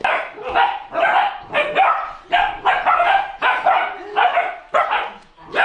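Standard poodle puppies barking repeatedly, about two short barks a second.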